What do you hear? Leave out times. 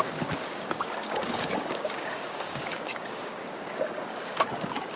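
River water flowing and lapping around an inflatable boat.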